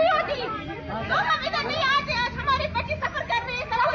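Several young women talking at once, their voices overlapping in a crowd hubbub with no single clear speaker.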